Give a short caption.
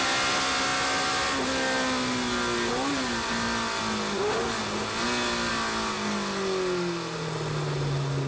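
A historic sports racing car's engine, heard from inside the cockpit. It slows hard from high speed.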